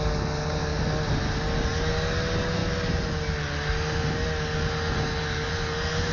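Snowmobile engine running at a steady speed while towing a sledge across snow, one even motor tone over a rushing rumble. The level drops slightly near the end.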